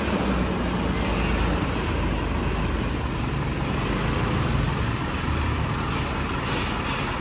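Hino Dutro light truck's diesel engine running as the truck rolls slowly forward, a steady low rumble.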